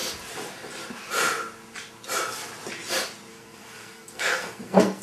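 A man sobbing and sniffling: about half a dozen short, noisy sniffs and gasping breaths, one every second or so, in a small room.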